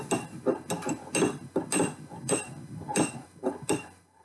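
Metal spoon clinking against the inside of a small drinking glass while stirring food colouring into oil, about three quick clinks a second with a short pause near the end.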